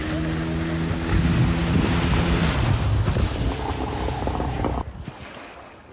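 Outboard motor of a small fishing boat running at a steady pitch as the boat comes in through the surf, over heavy wind on the microphone and breaking waves. The engine hum stops a little under halfway through, and the wind and surf drop off abruptly near the end.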